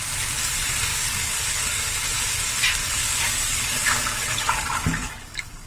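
Beef broth poured from a jug into a hot stainless pot of browned beef cubes: a steady splashing pour that tapers off about five seconds in. A dull knock near the end.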